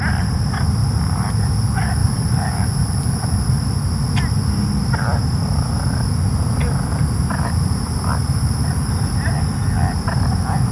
One of my favorite places in Houston. Been coming here since I was a child, doing my best to escape the city; always marveling at the dense blend of natural and urban sounds. Sometimes it sounds like a battle, other times harmonious. I went to this place looking for what I think is the pulse of my city for The Noise Project (way beyond the agreed upon time frame to post submissions!). Note the brown trees. They have all since died and fallen after several years of hard drought. It looks and sounds much different now...
CA-14 omnis (spaced)> Sony PCM D50
Harris County, Texas, United States of America, 22 March 2013